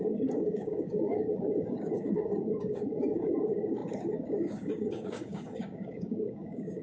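Jet airliner cabin noise during the landing roll: a steady dense rumble from the engines and the wheels on the runway, with small cabin rattles. It eases off slightly near the end.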